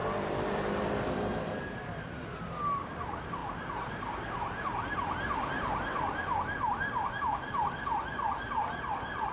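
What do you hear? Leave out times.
UK police car siren on a wail, rising and falling slowly.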